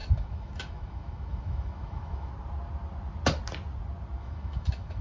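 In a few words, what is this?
air rifle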